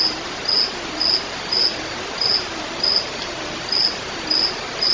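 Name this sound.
cricket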